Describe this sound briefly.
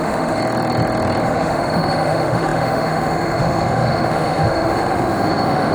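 Vertical milling machine running steadily as a dovetail cutter mills a dovetail into a cast iron block, a constant mechanical whine holding several fixed tones.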